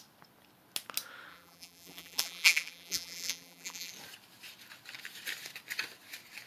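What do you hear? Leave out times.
Hands handling packaging and small items: scattered rustling and crinkling broken by sharp clicks and knocks at irregular intervals.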